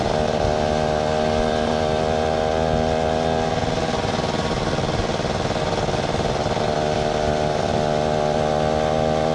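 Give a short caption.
Yamaha SS motorcycle's small single-cylinder engine running steadily on the move, its pitch sinking slowly and rising again as road speed changes, over a constant rush of wind and road noise.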